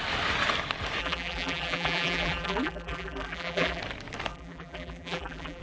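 Black garden soil poured from a plastic sack into a plastic pot of coco peat: a steady rustling hiss of falling soil for about three seconds, then a few scattered taps and rustles as the last of it drops and settles.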